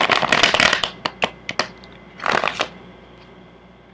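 A deck of cards being shuffled by hand: a dense run of quick papery clicks for about a second, a few single snaps, then a second shorter run about two and a half seconds in.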